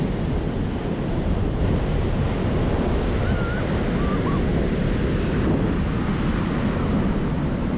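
Sea surf breaking and washing up the beach in a steady roar, with wind buffeting the microphone.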